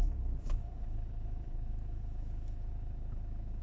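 Car engine running steadily, heard from inside the cabin as a low rumble, with one short click less than a second in.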